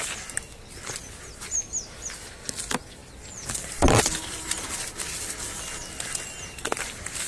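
Footsteps and rustling through dry coconut fronds and undergrowth, with one loud crackling snap of dry vegetation about four seconds in. Small birds chirp faintly throughout, short high notes that drop in pitch.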